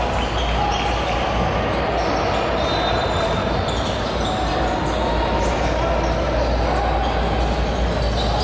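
Basketballs bouncing and sneakers squeaking on a hardwood gym floor during play, with many short sharp sounds over a steady hum of voices, echoing in a large gymnasium.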